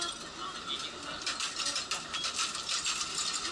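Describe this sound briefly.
Tram fare box taking passengers' coins.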